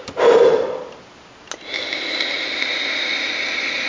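A short, loud, breathy sound, then a click. After it comes about two and a half seconds of steady airy hissing with a thin whistle in it: a vape being drawn on while its coil fires. The hiss cuts off with a click.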